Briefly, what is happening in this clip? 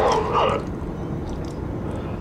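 A few faint clicks.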